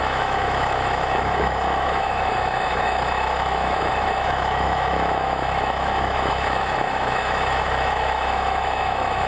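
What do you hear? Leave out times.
Radio-controlled helicopter's motor and rotor, heard from a camera mounted on the helicopter in flight: a loud, steady whine that holds one pitch.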